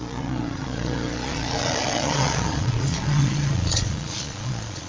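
A passing motor vehicle's engine hum, growing louder to a peak about three to four seconds in, then fading, with a single light click about four seconds in.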